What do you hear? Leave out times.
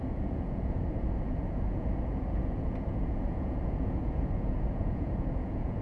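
Steady cabin noise inside an Airbus A321 airliner descending on approach.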